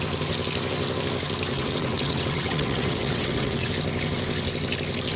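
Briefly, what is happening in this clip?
Fuel pouring out of a crushed car's ruptured tank and splashing steadily onto a concrete floor, with a steady low hum underneath.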